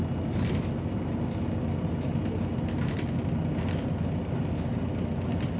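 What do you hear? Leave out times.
Inside the cabin of a MAZ-203 low-floor city bus under way: a steady low drone from the engine and tyres.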